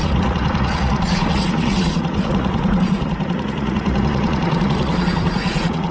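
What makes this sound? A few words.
boat engine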